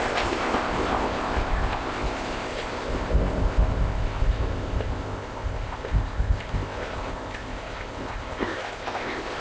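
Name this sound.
lake waves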